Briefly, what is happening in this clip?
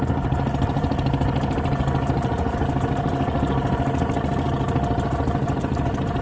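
Small fishing boat's engine running steadily while the boat moves across the water.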